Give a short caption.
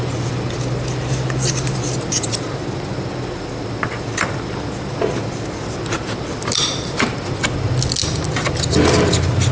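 Plastic hot-swap fan modules being handled and seated in an HP ProLiant DL360 G7 server's fan bay: scattered small clicks and knocks.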